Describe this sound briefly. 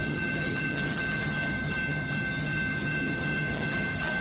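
Empty intermodal flatcars of a CPKC freight train rolling past over a level crossing: a steady rumble with occasional clacks of wheels over rail joints. A steady high-pitched ringing tone sounds over it without a break.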